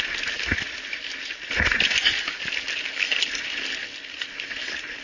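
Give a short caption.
Mountain bike rattling down a rocky trail: a continuous clatter of the chain, frame and tyres over loose stones.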